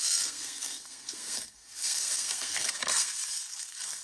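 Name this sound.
footsteps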